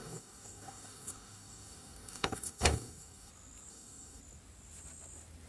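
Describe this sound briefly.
Chef's knife cutting through a small watermelon on a wooden cutting board.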